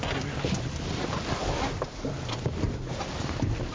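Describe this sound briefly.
Knocks and rustling from handling a camera while someone climbs out of a car, with footsteps on the ground and indistinct voices.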